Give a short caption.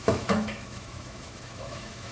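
Sliced onions frying in butter and canola oil in a stainless steel pot, a steady sizzle as they soften.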